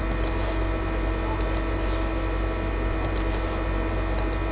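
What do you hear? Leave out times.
Computer mouse clicking over and over at an irregular pace as shapes are selected and reordered in drawing software, over a steady electrical hum.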